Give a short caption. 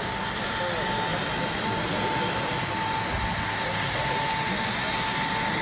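Indistinct chatter of many people in a large hall over a steady background noise, with a constant high tone running underneath.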